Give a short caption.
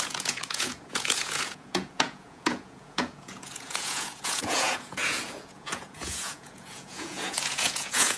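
Hands handling clear plastic sleeves, paper sticker sheets and cards and a cardboard box: irregular crinkling, rustling and light tapping and scraping, in short bursts.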